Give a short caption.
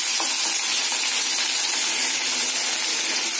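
Chopped onions sizzling in hot mustard oil in a kadhai, a steady frying hiss.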